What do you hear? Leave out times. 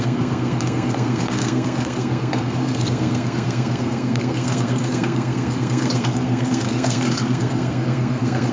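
Hands working in a bucket of water and emptying plastic coral bags into it: light splashing and sloshing with small handling clicks, over a steady low equipment hum.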